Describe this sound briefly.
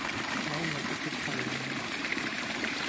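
Steady rush of water pouring over a bamboo-framed net fish trap.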